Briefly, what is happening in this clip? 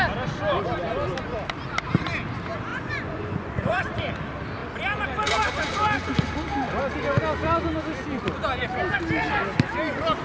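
Footballers' voices calling and shouting to one another during play, scattered short shouts through the whole stretch, with a few short knocks in between.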